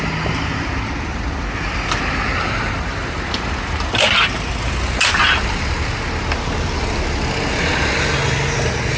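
Steady low outdoor rumble, with two sharp clicks about a second apart near the middle.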